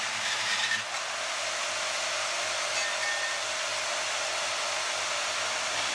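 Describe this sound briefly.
Bauer 10 amp variable-speed portable bandsaw running steadily and cutting through a thin-walled aluminum tube.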